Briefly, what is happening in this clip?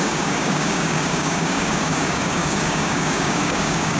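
Steady rushing of river water pouring over a low dam, an even, unbroken wash of noise.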